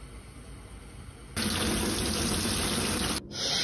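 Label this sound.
tap water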